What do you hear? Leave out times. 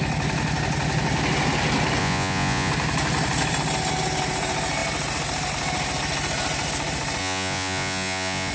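Homemade bandsaw sawmill running and its blade sawing lengthwise through a large acacia log, a steady machine din.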